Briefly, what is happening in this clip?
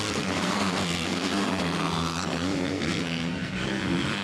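Motocross bikes racing, their engines revving up and falling away again and again as riders work the throttle, with more bikes droning further round the track.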